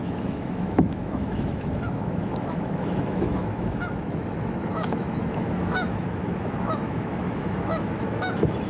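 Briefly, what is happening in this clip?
Geese honking in a run of short, evenly repeated calls, over a steady wash of water and wind around a kayak.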